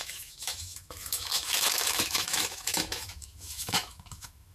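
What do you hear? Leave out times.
Foil wrapper of a Pokémon booster pack being torn open and crinkled.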